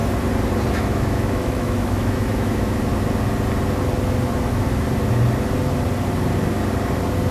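Steady low machine hum with a few fixed tones and a slight swell about five seconds in.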